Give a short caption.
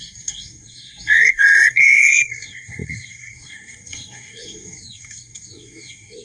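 Female white-rumped shama calling.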